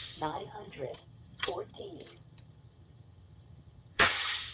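A .30 calibre FX Wildcat MKIII PCP air rifle fires a test shot over a chronograph about four seconds in: a sharp crack followed by a hiss that fades within half a second. The tail of the previous shot dies away at the start, and a few light clicks and short pitched chirps fall between the two shots.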